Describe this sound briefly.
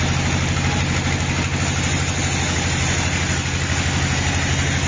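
Sawmill bandsaw running with a steady low hum.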